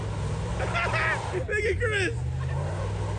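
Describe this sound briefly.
Pickup truck's engine held at steady high revs as the stuck truck tries to climb a steep concrete embankment.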